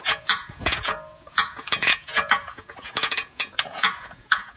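A 14 mm flex-head ratcheting wrench working a flex-plate-to-torque-converter nut loose: a string of irregular sharp metallic clicks and clinks, each with a brief ring.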